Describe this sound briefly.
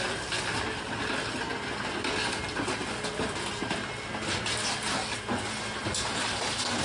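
Truck-mounted CrushR dumpster compactor at work: its engine and hydraulics run steadily while the spiked roller drum crushes wood and cardboard debris in a roll-off dumpster, with frequent cracks, snaps and knocks of breaking scrap.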